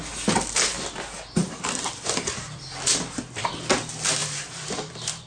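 A cardboard box being slit open with a knife and its flaps pulled back, giving irregular scraping and rustling of cardboard.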